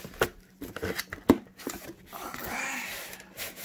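Cardboard box and packaging insert of a gaming headset being handled: a series of knocks and taps, the sharpest about one and a half seconds in, then a rustling slide lasting about a second as the headset is worked out of its box.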